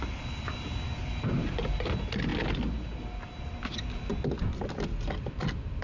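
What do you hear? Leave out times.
Gas station fuel pump dispensing gasoline into a car: a steady low hum with faint steady tones, broken by scattered clicks and knocks as the pump nozzle is handled and hung back on the pump.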